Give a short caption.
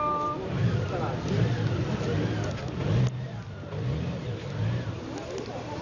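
Honda Gold Wing GL1800's flat-six engine running at low speed as the motorcycle is ridden slowly through a cone course, with people talking nearby.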